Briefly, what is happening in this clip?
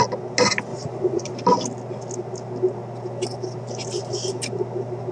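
Soldering iron and solder scratching and tapping at a terminal joint on a vintage radio chassis.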